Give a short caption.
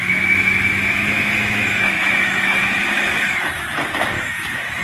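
70 mm 12-blade electric ducted fan running on a 3S LiPo, a high whine with a rush of air that rises and falls with the throttle.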